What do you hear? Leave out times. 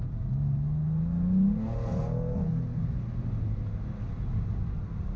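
A 2018 BMW M3's twin-turbo 3.0-litre inline-six, heard from inside the cabin as the car is driven hard through an autocross course.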